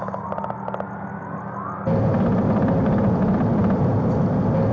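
Inside a moving police patrol car: a siren glides up and down while a rapid rattle of sharp pops runs for about two seconds. About two seconds in, a loud steady rush of engine and road noise takes over.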